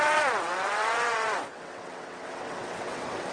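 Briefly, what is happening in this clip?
Parrot Disco fixed-wing drone's electric motor and pusher propeller running in flight, heard from a camera mounted on the aircraft. Its pitch rises and falls with the throttle.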